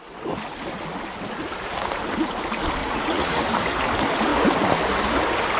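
Fast-flowing river water rushing over a shallow run, an even wash of noise that fades in from silence just after the start and builds steadily louder.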